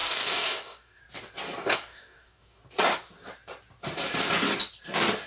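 Styrofoam shipping case being handled and pried open, foam rubbing and scraping on foam: a rush of about a second, then four short scrapes.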